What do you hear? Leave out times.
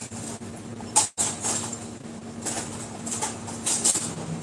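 Light clatter and rustling of kitchen items being handled at a counter.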